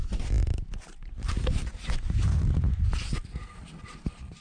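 Rustling and scuffing close to the microphone, with a few sharp knocks.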